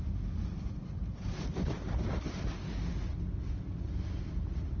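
Handling noise from a phone held against a curtain and a window screen: rubbing with a few soft knocks, over a low steady rumble.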